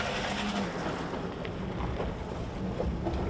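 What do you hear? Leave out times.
Pickup truck driving on a gravel road, heard from inside the cab: a steady rumble of engine and tyres, with a few scattered clicks.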